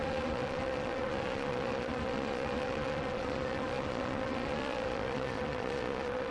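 HT803C micro drone's small motors and propellers whining loudly and steadily, right next to the onboard camcorder's microphone. The pitch wavers slightly a few times.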